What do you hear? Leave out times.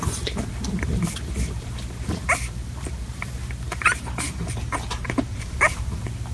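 Young puppies snuffling and moving about.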